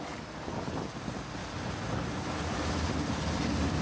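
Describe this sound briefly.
Union Pacific diesel freight locomotives passing slowly at close range, their engines rumbling.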